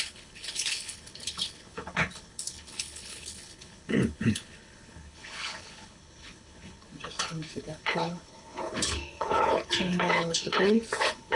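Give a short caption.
Kitchen work clattering in sharp, irregular knocks: a knife on a wooden chopping board, chopped onion scraped off the board into a stainless steel pot, and metal pots and a utensil knocking on a gas hob.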